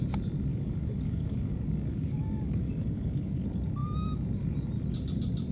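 Baby monkeys giving short arched coo calls, one about two and a half seconds in and a higher one about four seconds in, over a steady low rumble.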